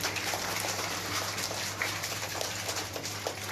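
A crowd of children and adults clapping and cheering in a packed room, a dense patter of claps and excited voices, over a steady low hum.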